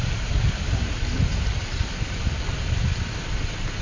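Wind buffeting the microphone in an uneven low rumble, over a steady hiss of rain.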